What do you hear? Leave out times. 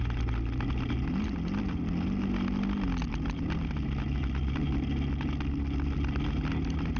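ATV engine running under way, its pitch rising and falling with the throttle a few times, with scattered sharp ticks over it.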